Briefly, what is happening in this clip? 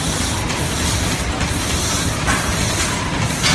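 Lister D single-cylinder stationary engine running, driving a Mather & Platt water pump and air compressor set.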